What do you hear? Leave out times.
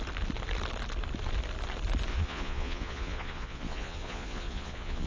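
Light rain falling.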